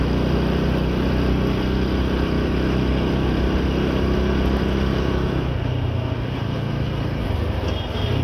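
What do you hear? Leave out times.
Motorcycle engine running as the bike rides along, its note rising and falling with the throttle.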